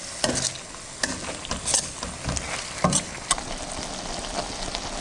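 Shrimp, vegetables and sauce sizzling in a stainless steel wok while a metal spatula stirs them, with several sharp clinks and scrapes of metal on the pan in the first few seconds, then a steady sizzle.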